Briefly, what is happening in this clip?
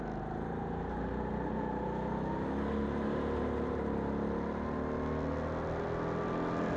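Rental go-kart engine heard onboard, revving up along the straights and dropping off into the corners, its pitch climbing and falling several times over the lap.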